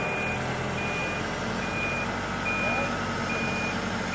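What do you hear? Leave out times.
Genie GTH-5519 telehandler's engine running under load as it lifts and carries a bundle of logs.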